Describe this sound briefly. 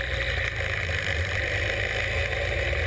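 Norton 750 Commando's parallel-twin engine under hard acceleration up a hill climb. The revs rise and fall repeatedly through the gears, with brief dips at the shifts.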